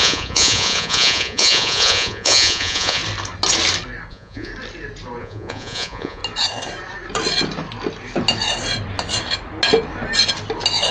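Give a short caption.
Metal spoon scraping and clinking against a metal bowl and pan as fried murukku are stirred and tossed through hot sugar syrup to coat them.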